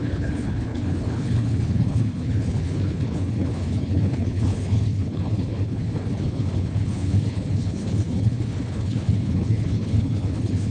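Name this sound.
freight train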